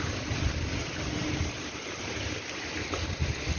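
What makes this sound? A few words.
wind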